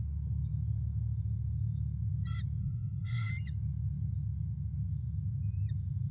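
Bald eagle calling in short, high, piping bursts: one about two seconds in, a longer call a second later, then brief calls near the end, over a steady low rumble.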